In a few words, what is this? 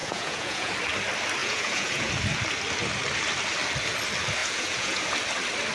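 floodwater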